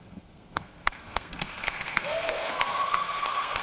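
Audience applause: a few scattered claps about a second in that quickly build into a steady round of clapping, with voices calling out from the crowd in the second half.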